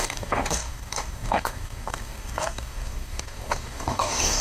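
A person drinking cold water from a glass, heard close on a clip-on microphone: a string of soft, irregular swallowing and mouth clicks.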